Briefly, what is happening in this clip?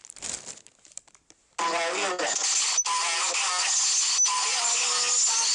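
Plastic snack packets crinkling as they are handled, in short scattered bursts.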